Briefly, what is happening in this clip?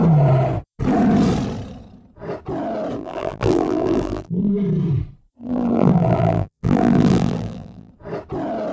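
Tiger roaring and growling: loud, long roars alternating with shorter growls, some of which fall in pitch.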